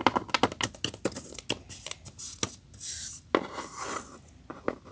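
Small plastic toy figures and miniature props being handled and set down close to the microphone: a quick run of clicks and taps for the first two seconds, a short rustle about three seconds in, then scattered taps.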